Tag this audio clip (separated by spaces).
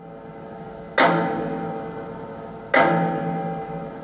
metal sustain